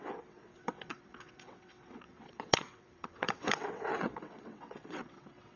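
Close handling noise of plastic lip gloss tubes: a series of small clicks and knocks with fingers rustling against the microphone, one sharp click about two and a half seconds in.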